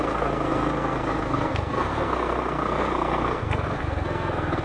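Motorcycle engine running under way over a rough dirt track, its note changing twice, about one and a half and three and a half seconds in.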